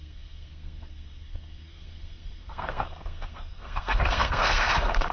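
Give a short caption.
Off-road vehicle's engine running low and steady, heard from inside the cab while driving a rough dirt trail.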